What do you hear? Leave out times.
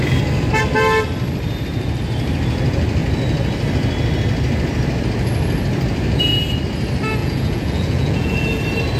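Steady rumble of busy road traffic at a city intersection, with motor-vehicle horns honking several times.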